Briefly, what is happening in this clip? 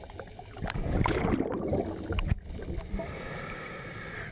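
Scuba breathing heard underwater.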